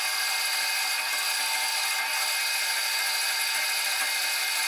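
Axminster MCB115SHD metal-cutting bandsaw running steadily, its blade cutting through a 25 mm bright steel bar: an even, unbroken machine whine.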